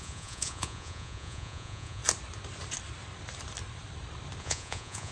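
Light handling sounds of paper and washi tape: scattered soft clicks and crinkles as tape strips are pressed onto a journal page and the page is turned, with one sharper click a little under halfway through, over a low steady hum.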